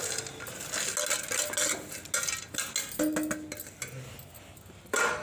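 Chopped dry fruits and nuts tipped and scraped by hand off one steel plate onto another, with a run of sharp clinks and clatters of the steel dishes about a second in and another near the end.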